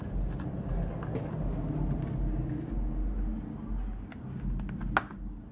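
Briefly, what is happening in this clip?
Handling noise from a tooled leather holster being worked in the hands while saddle stitching is picked out of its strap with a pointed tool: leather rubbing and scraping.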